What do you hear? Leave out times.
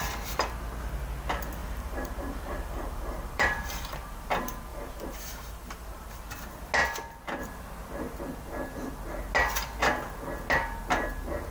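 Sheet-metal repair panel being worked through an English wheel.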